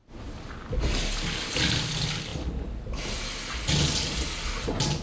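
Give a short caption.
Water running from a kitchen tap into a stainless-steel sink.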